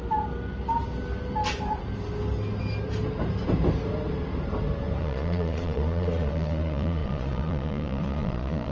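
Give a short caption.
A JR West 223 series 2000-subseries EMU heard from inside its motor car as it accelerates. The Toshiba IGBT VVVF inverter and traction motors give a whine that rises steadily in pitch over the rumble of wheels on rail.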